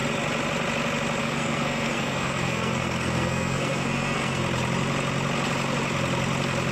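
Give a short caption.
An engine idling steadily: a constant low hum with a wash of noise above it, unchanging throughout.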